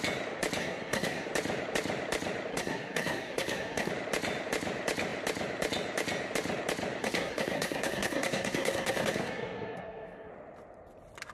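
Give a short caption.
AK-pattern rifles firing.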